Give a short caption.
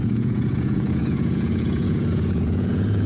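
Royal Enfield 650 parallel-twin motorcycle engine running, heard from the rider's seat.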